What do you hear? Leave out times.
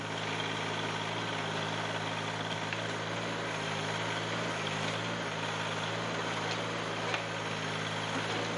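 Compact tractor's engine running steadily while its hydraulic backhoe digs dirt around a tree stump.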